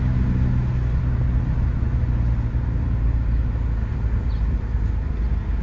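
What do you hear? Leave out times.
BMW Bavaria straight-six running under load, heard from inside the cabin while driving.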